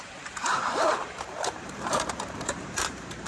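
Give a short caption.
Thin metal panels of a folding fire pit clinking as they are taken apart and stacked.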